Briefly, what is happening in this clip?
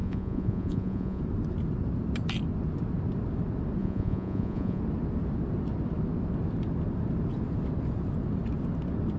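Steady drone of an airliner cabin in flight, engine and airflow noise, with scattered light clicks and scrapes of a metal spoon against a plastic meal tray.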